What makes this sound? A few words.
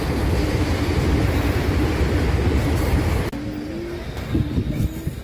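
train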